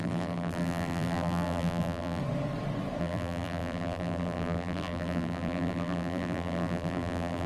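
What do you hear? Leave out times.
Steady background hum with a few brief clatters and knocks of plastic cups and ice as drinks are poured and set down on a tiled counter.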